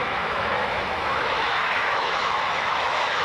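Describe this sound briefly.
Jet aircraft engine noise from aircraft in flight.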